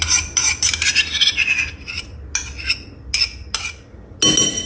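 Metal spoon scraping thick jam out of a small ceramic bowl, with a run of short scrapes and taps. About four and a half seconds in come a few loud, sharp clinks with a brief ring, of spoon and ceramic bowl knocking together and being set down.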